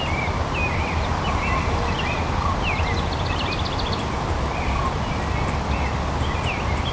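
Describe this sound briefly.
Small birds chirping and calling over a steady low rumble.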